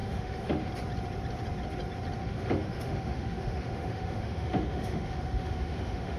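Rapid Dye dyeing machine running just after start with its motor on: a steady motor hum with a steady tone over it, and a sharp click about every two seconds.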